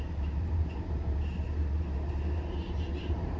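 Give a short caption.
Steady outdoor rumble of road traffic, heaviest at the low end, with faint high tones over it.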